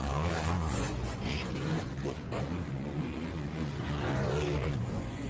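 Off-road racing dirt bike engines revving hard under load as riders climb a steep dirt hill, the pitch rising and falling with the throttle. One bike is loudest about four and a half seconds in as it comes up close.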